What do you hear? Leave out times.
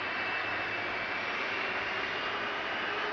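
Boeing 747-400F's four Rolls-Royce RB211 turbofans running at low taxi power, a steady jet hiss with high whining tones that drift slowly in pitch as the freighter turns onto the runway.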